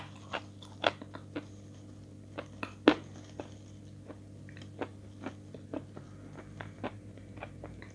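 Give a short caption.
Close-up mouth sounds of biting and chewing a hard, crumbly food.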